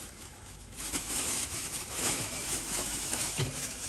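Thin red plastic carrier bag crinkling and rustling as it is untied and pulled open and off a load of raw pork skins in a stainless steel bowl.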